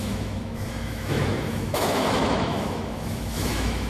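A loud thud about halfway through that dies away over a second or so, over a steady low hum.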